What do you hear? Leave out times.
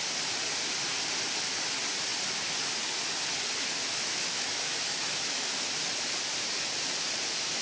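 Waterfall cascading over rocks: a steady, unbroken rush of water.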